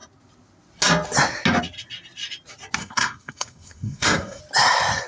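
Hand tool clinking and scraping against metal while working a hard-to-reach fastener on a hybrid battery pack's casing: a sharp knock about a second in, then scattered clicks and scrapes, with a longer scrape near the end.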